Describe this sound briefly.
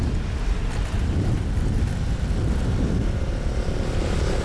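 Strong wind on the microphone of a moving motorcycle, a steady low rumble, with the bike's engine and road noise under it.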